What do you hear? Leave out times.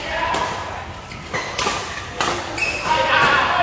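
Badminton rackets striking a shuttlecock in a doubles rally: a few sharp, echoing hits, under players' voices and calls, which are the loudest sound, in a large hall.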